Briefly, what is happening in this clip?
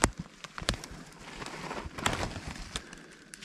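Footsteps pushing through dense forest brush, with rustling branches and several sharp snaps of dry twigs.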